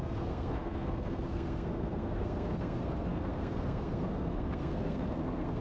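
Zodiac inflatable boat running out at speed under its outboard motor: a steady engine drone buried under heavy wind buffeting on the microphone.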